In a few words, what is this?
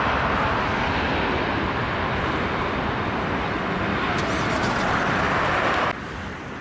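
jet engine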